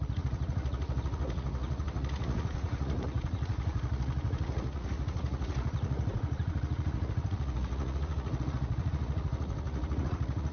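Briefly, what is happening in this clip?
Royal Enfield Bullet's single-cylinder engine running steadily under way, with a fast, even low exhaust beat.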